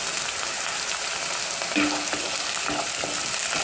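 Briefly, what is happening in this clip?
Chopped onions sizzling steadily in hot oil in a pan, a continuous frying hiss.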